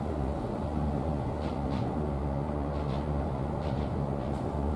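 Steady low rumble of outdoor background noise, with faint short high-pitched chirps about once a second.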